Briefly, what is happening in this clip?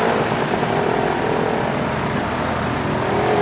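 Road traffic: a steady hum of car and motorbike engines.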